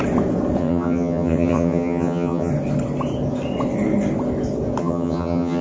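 Liquid dripping from a dropper into a beaker of liquid, about one small plink every three-quarters of a second, over a faint steady hum.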